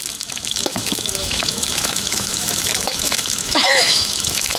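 Squeeze bottle of mayonnaise sputtering as it is squeezed out: a few sharp pops and clicks over a faint steady hiss, with a brief squeaky sound about four seconds in. The sauce is coming out unevenly.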